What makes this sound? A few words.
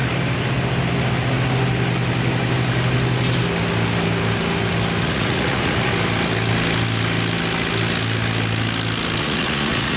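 tractor engine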